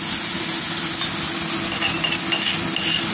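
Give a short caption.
Ground chili spice paste sizzling steadily as it fries in oil in a wok. A metal spatula stirs it, scraping the pan with occasional sharp clicks.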